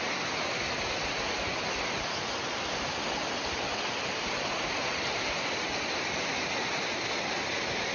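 Steady rushing of a shallow, fast mountain creek running over rocks and riffles.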